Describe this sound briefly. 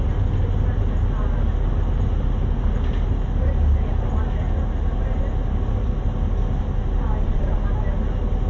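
Inside a moving city bus: the steady low rumble of the bus engine and road noise fill the cabin.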